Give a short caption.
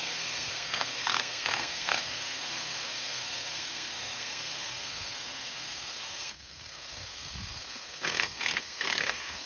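Shelled corn pouring in a steady rushing hiss from the opened bottom of a plugged grain conveyor into a steel loader bucket, with a few brief louder surges.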